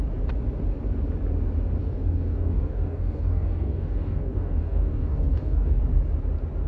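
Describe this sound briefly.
Steady low rumble of a car driving, tyre and engine noise heard from inside the cabin.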